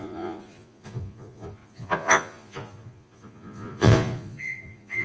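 Over-the-range microwave oven being worked by hand: a few clunks, the loudest about three and a half seconds in as the door is shut, then a long keypad beep and a short one. Near the end it starts up with a steady low hum, set to run longer to reheat food that came out cold.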